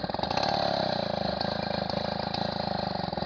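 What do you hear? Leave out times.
Large two-stroke 070 chainsaw running at high revs while its bar cuts into hardwood.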